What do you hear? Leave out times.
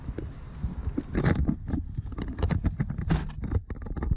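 Knocks, thumps and rustling as a person climbs into a pickup truck's cab, with a steady low rumble of mic handling underneath.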